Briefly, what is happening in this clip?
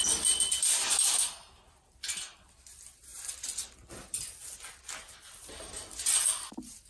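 Sheep pen noises as a ewe and her newborn lambs move about in the straw.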